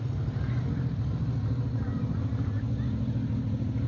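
A motor vehicle's engine running steadily, a constant low drone, with faint voices in the background.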